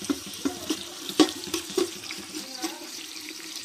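Metal spatula scraping and clinking against a large aluminium pot as sliced onions are stirred in hot ghee, over a steady sizzle of frying. The clinks come about twice a second, each ringing briefly off the pot.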